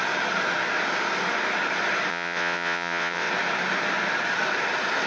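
Handheld gas torch burning with a steady hiss as its blue flame heats a turbine blade red-hot.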